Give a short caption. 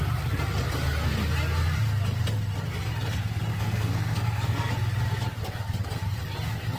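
A vehicle's engine runs with a steady low rumble while riding along.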